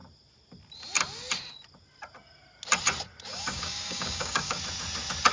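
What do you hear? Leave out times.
Cordless drill running in bursts as a bit is pressed into a hard steel shaft that it will not cut.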